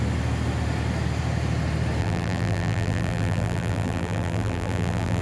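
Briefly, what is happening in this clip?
Steady low drone of the diesel generator sets in a passenger train's power van, running without a break.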